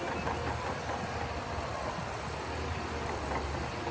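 Shantui crawler bulldozer's diesel engine running steadily with a low rumble as the machine pushes wet sand with its blade.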